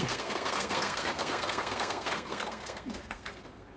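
Audience laughing and clapping after a joke, the dense patter of claps fading away over about three and a half seconds.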